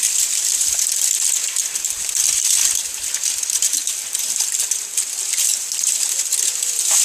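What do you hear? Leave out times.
African bush elephants browsing a thorny bush close by: twigs crackling and snapping and branches rustling as they are stripped and chewed, in irregular bursts with many short sharp snaps.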